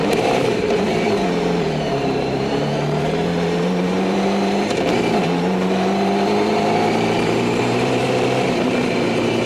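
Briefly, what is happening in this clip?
Racing motorcycle engine heard from a camera mounted on the bike, running at low revs with the throttle opening and closing gently.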